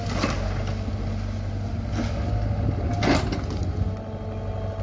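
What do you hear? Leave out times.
Komatsu PC75 mini excavator's diesel engine running steadily under load, with a whine that rises and falls as the hydraulics work the arm and bucket. Repeated sharp cracks and snaps as brush, branches and roots are broken and crushed by the bucket.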